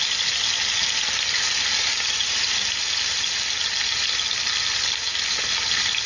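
Salmon fillets pan-frying in hot oil in a non-stick frying pan: a steady sizzle with fine crackling.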